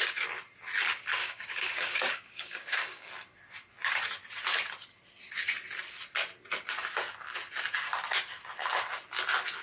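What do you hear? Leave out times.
Product packaging being cut, torn open and crinkled by hand, in irregular rustling bursts.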